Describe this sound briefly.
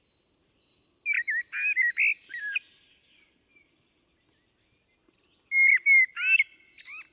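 Common blackbird singing.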